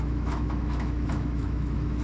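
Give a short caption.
Combine harvester engine running steadily, with scattered clicks and rattles over it.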